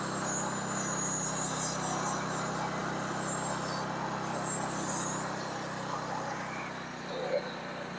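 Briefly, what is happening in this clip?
Gas engine of a Woodland Mills portable band sawmill running steadily as the band blade cuts along a squared log.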